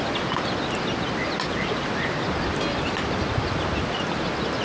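Rural outdoor ambience with small birds chirping. A few brief sharp chirps stand out above the steady background.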